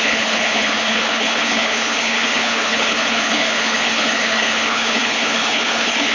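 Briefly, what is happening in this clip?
Countertop food processor motor running steadily on a low dough setting, its blade mixing almond-flour pasta dough as water is added.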